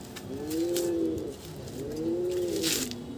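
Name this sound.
pigeon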